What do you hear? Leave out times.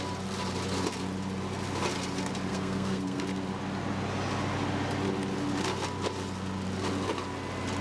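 Husqvarna YTH22V46 lawn tractor's V-twin engine running steadily under load as its mower deck cuts through tall weeds and brush, with frequent sharp clicks and cracks of sticks and debris striking the blades and deck.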